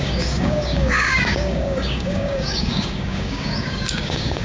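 Background birdsong: a crow caws once about a second in, with softer low cooing calls around it. A light click sounds near the end.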